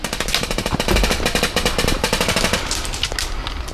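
Airsoft electric rifle, a Cyma CM040b AK, firing: a sharp shot at the start and another about half a second in, then a rapid full-auto burst of about two and a half seconds that stops shortly before the end.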